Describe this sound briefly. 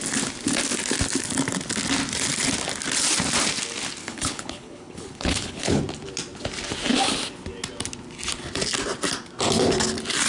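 Plastic wrapping crinkling and tearing in irregular bursts as a packaged photograph is unwrapped by hand.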